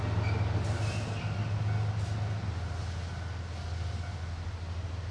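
Diesel train engine running steadily with a low hum, getting a little quieter after a couple of seconds.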